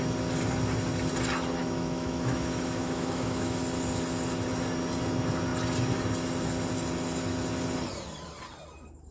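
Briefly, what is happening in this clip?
Sun Joe SPX3000 electric pressure washer running a sewer jetter hose at a steady pitch.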